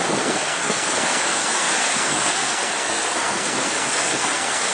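Steady rush of wind and sea water, an even hiss that does not change, with no distinct events.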